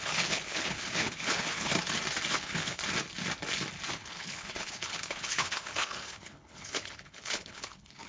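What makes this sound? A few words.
plastic wrapper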